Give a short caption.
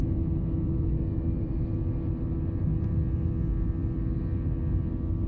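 Airbus A320-family airliner's jet engines at take-off thrust, heard from inside the passenger cabin: a loud, steady roar with a steady humming tone over it, through the take-off roll, lift-off and early climb.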